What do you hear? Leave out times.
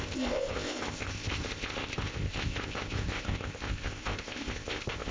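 Mountain bike clattering and rattling over stone steps and cobbles, a dense run of knocks from the wheels and frame.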